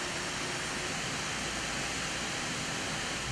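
Steady machine-shop background noise: an even hiss like fans and ventilation running, with a faint low hum.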